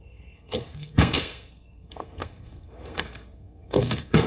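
Partly filled plastic water bottle being flipped and hitting a rubber mat. There are two sets of sharp thuds about three seconds apart, each a quick double knock as the bottle lands and bounces or tips. Fainter handling noises come in between.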